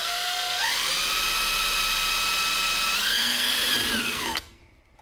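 DeWalt 20V cordless drill boring a pilot hole through the sheet-metal exhaust collar of a unit heater. Its motor whine steps up in pitch twice as the trigger is squeezed harder, holds, then winds down and stops with a click about four and a half seconds in.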